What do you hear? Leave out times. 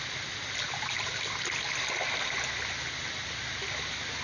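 Water sloshing and splashing as a person wades chest-deep through a muddy river, over the steady flow of the stream.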